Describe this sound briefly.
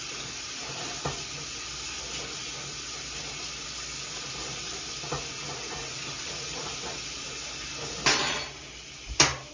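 Water running steadily from a tap into a sink.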